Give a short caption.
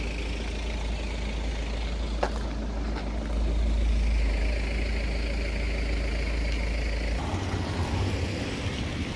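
Steady low rumble of road traffic, with a faint hiss over it.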